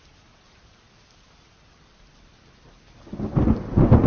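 Thunderstorm: a faint, steady hiss of rain, then a loud crackling rumble of thunder breaking in about three seconds in.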